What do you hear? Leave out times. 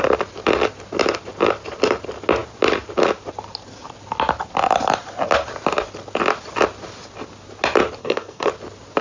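Wet "Valuichik" chalk being bitten and chewed close to the microphone.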